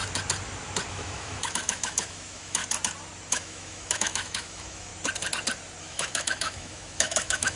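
Hand-held fruit-label applicator clicking as it sticks labels onto mangoes: short runs of rapid clicks about once a second, with a steady low hum underneath.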